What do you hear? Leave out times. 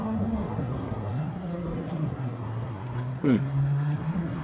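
A man humming a long, low closed-mouth "mmm" of approval as he chews a mouthful of taco, the pitch stepping down a couple of times.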